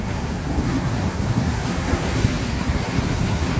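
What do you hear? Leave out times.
Ocean surf breaking and washing up the sand, with wind rumbling on the microphone.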